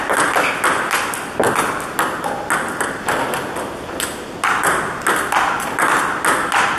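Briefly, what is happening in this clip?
Table-tennis ball being hit back and forth in a steady rally.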